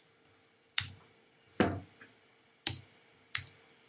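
Four separate sharp keystrokes on a computer keyboard, each with a slight thump, spaced roughly a second apart.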